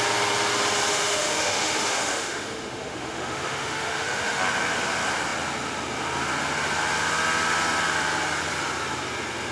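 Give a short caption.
Merlin ultralight aircraft's engine and propeller running as it taxis on snow, the revs rising and falling a few times.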